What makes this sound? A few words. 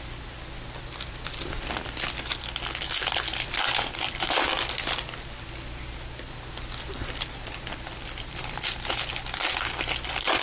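card pack wrapper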